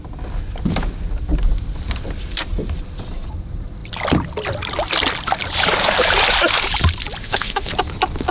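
Lake water splashing as a hooked largemouth bass is brought to the boat and scooped into a landing net, the heaviest splashing lasting about three seconds from about three and a half seconds in. Scattered knocks and clicks of gear against the boat hull come before and after it.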